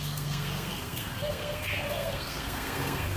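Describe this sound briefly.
A caged Vietnamese 'mi' songbird singing short, low whistled phrases.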